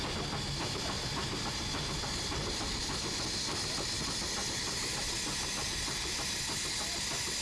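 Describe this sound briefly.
1910 Swedish-built E2 steam locomotive running along the line, with a steady rumble of its wheels and running gear.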